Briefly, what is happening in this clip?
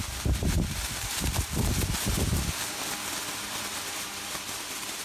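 High-speed five-blade industrial pedestal fan running, a rapid 2800 rpm model.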